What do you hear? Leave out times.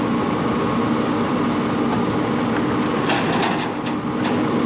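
JCB 3DX backhoe loader's diesel engine running steadily under hydraulic load as the backhoe digs and loads stone.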